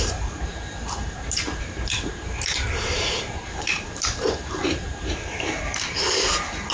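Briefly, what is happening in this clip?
Close-up eating sounds: biting and chewing food, with wet mouth clicks and smacks at an irregular pace.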